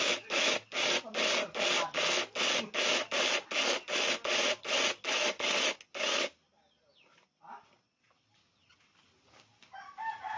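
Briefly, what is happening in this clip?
Cordless 21-volt mini chainsaw cutting into a log in short bursts.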